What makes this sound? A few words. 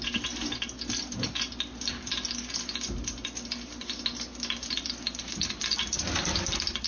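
sizzling oil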